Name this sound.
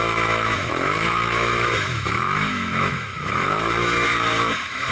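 ATV engine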